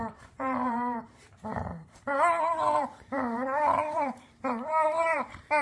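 Chocolate Chesapeake Bay retriever vocalizing in play while being rubbed, a run of about seven drawn-out, howl-like calls, roughly one a second, each bending up and down in pitch.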